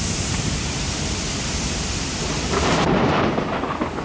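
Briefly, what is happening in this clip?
Thunder rolling over steady rain.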